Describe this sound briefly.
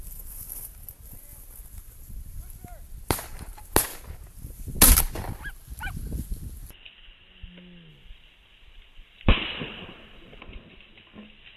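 Shotgun shots at a flushed pheasant: several sharp bangs spread out.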